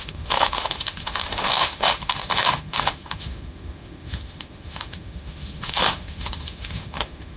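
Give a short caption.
A 5x5x5 Rubik's cube being turned by hand.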